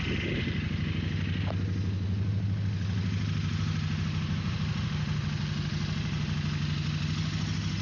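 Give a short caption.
Motorcycle engine idling steadily, a low even hum with a fast regular pulse and no revving.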